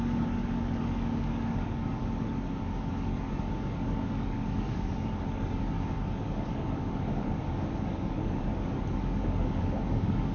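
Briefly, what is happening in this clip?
Cabin noise inside a moving Class 175 diesel multiple unit: the underfloor diesel engines running and the wheels rumbling on the rails.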